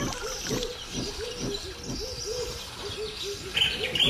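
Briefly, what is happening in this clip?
Birds calling and chirping.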